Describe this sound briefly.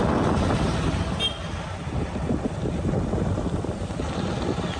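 Steady low rumble of riding along a road in a moving vehicle, with wind buffeting the microphone.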